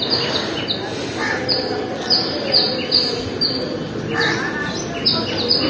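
Small birds chirping in quick runs of short, high calls over faint background noise.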